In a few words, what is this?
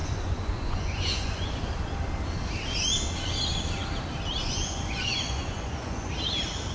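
bird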